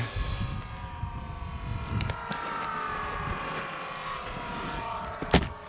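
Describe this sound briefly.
Asphalt T-lock shingles being handled and slid into place on a roof.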